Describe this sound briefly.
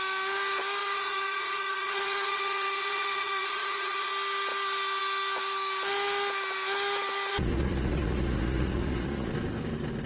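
Electric drill driving a reciprocating-saw adapter under a table, its blade sawing through a steel rod: a loud steady motor whine.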